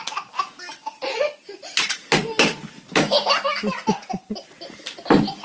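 Toddler laughing hard in repeated bursts of belly laughter.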